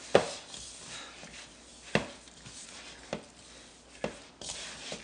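Hands squeezing and pressing crumbly alfajores cookie dough into a ball in a plastic mixing bowl: soft rustling and crumbling, broken by about five sharp knocks as the bowl is handled.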